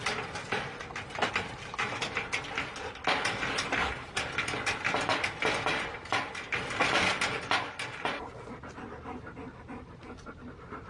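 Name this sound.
dog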